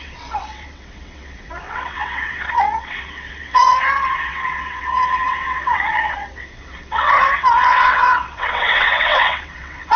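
A high-pitched voice making several drawn-out, wavering calls without clear words, with one long held note near the middle.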